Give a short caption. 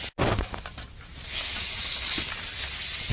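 Crisp crackling and rustling of raw cauliflower being cut with a knife and broken into florets by hand.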